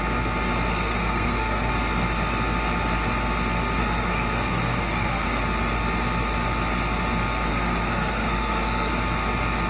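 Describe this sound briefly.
A steady, unchanging hum with hiss, holding the same level throughout with no separate events.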